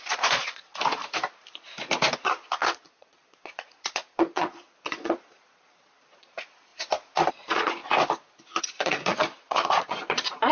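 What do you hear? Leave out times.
Makeup products being handled and set down on a countertop: irregular clicks and clatter of plastic compacts, tubes and pencils knocking together.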